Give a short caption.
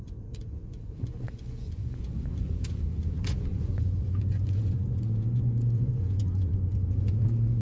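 Car engine and road noise heard inside the cabin of a moving car.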